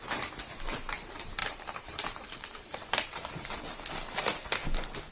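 Small plastic zip-lock slider pressed and run along the zip seal of a plastic vacuum storage bag, giving irregular clicks with crinkling of the bag's plastic.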